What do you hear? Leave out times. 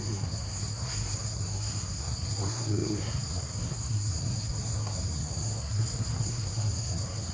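Forest insects droning in a steady, high-pitched chorus over a low rumble.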